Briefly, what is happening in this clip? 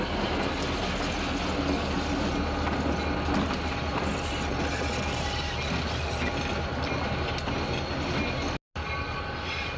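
Two EMD SD40-type diesel locomotives running light at slow speed. There is a steady engine rumble, with a high whine held over it and wheels clicking over the rail joints.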